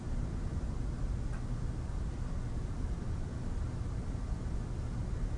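Steady low background noise, a mix of hum and hiss, with one faint click about one and a half seconds in.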